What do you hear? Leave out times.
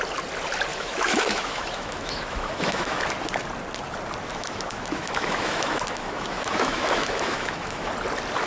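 Riverside outdoor ambience.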